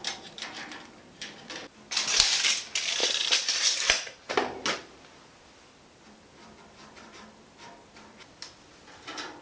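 Handling sounds at a steel workbench while measuring with a steel tape measure: scattered clicks and clatter, a denser rustling, clattering stretch about one and a half seconds in, then quieter ticks and scratches.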